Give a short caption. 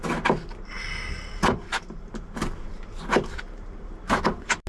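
Chef's knife chopping tomatoes and onion on a plastic cutting board.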